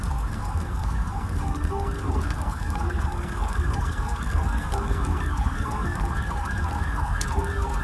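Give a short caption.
Several emergency-vehicle sirens wailing over one another, their pitch swinging up and down.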